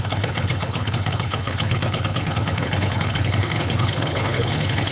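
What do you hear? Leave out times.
Two-stroke scooter engine of a TGB Bullet 50 RR bored up with a DR Evo 70cc cylinder and Leovince ZX-R exhaust, on its first run: a few short sputters as it is started.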